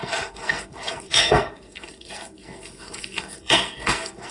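A utensil stirring ricotta cheese, egg and chopped parsley in a glass mixing bowl: soft scraping with irregular clinks against the glass, and a few sharper knocks about one and a half seconds in and again near the end.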